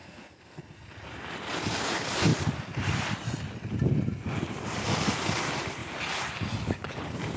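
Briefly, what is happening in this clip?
Wind buffeting the microphone of a skier moving downhill, mixed with the hiss of skis scraping over groomed snow.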